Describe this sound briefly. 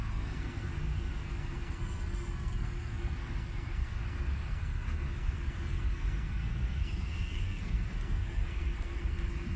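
Steady street traffic noise.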